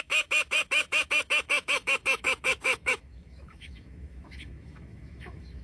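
Duck quacking in a fast, even run of about six quacks a second for some three seconds, then stopping suddenly; only faint ticks follow.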